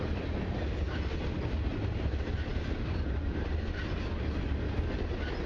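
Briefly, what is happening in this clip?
Freight cars (covered hoppers, a gondola and autoracks) rolling past on the rails: a steady, unbroken rumble of steel wheels on track.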